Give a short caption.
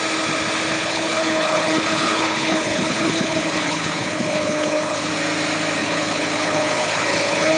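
A Liebherr material handler's diesel engine and hydraulics run steadily with a droning hum.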